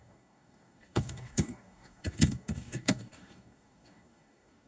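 Typing on a computer keyboard: a quick run of about a dozen keystrokes starting about a second in and stopping after about two seconds.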